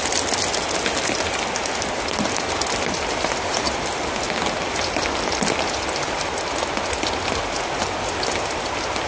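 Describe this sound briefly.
Rain falling on a tarp overhead: a steady hiss with many scattered sharp ticks of drops.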